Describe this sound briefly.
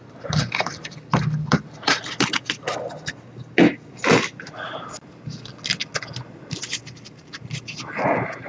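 Scattered clicks and taps from trading cards and hard plastic card cases being handled and set down on a table mat.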